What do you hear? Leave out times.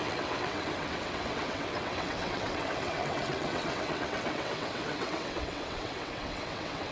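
CSX freight train's cars rolling past, wheels clacking over the rail joints in a steady, loud rumble.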